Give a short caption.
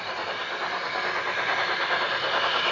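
Victorian 0-4-0 saddle tank steam locomotive working a train of vintage coaches, drawing closer and growing louder.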